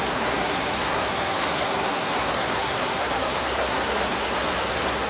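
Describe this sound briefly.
Loud, steady din of running machinery in a ship's engine room.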